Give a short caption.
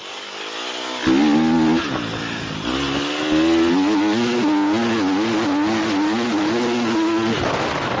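GasGas motocross bike's engine revving up and down hard as the rider accelerates and shuts off, over wind rush on the helmet camera.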